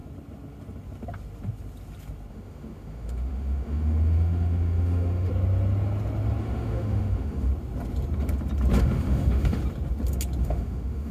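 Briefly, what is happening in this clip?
Ford Crown Victoria's V8 engine and tyres heard from inside the cabin: quiet while stopped.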